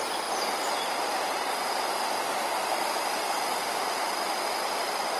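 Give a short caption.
Steady outdoor background hum with a constant high insect drone.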